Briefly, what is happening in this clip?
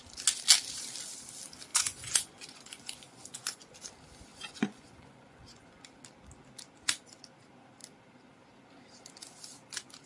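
Plastic courier mailer handled on a hard desk: crinkling and rustling plastic with scattered taps and clicks.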